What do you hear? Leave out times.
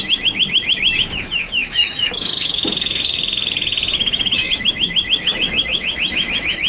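Timbrado Español canaries singing.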